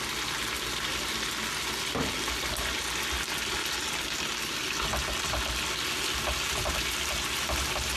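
Frozen broccoli sizzling in a frying pan, its thawed-out water still cooking off, with a steady hiss. About one and a half seconds in there is a single sharp knock as an aluminium can is set down on the stainless-steel counter. From about halfway on, chopsticks stirring the pan tap it in a run of light clicks.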